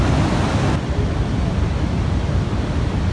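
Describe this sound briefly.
Steady rushing of a fast, silty glacial river over boulders.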